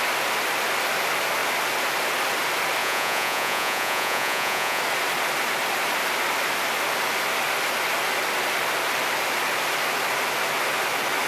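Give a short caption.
Yak-3U's Pratt & Whitney R-2000 radial engine running at display power under a loud, steady rush of airflow, heard from inside the closed cockpit.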